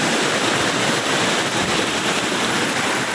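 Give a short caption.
Steady rush of flowing creek water running over rocks.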